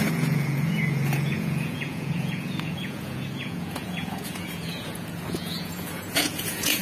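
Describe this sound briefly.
Fingernails cracking head lice during hand nit-picking in long hair: scattered faint clicks.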